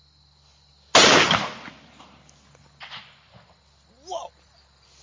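A single shot from a .338 Lapua Magnum rifle about half a second in: one loud, sudden report that trails off over most of a second.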